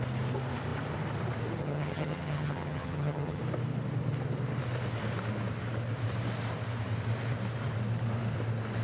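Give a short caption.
Racing jet skis (personal watercraft) running out on the water, a steady engine drone that shifts in pitch now and then, mixed with surf and wind buffeting the microphone.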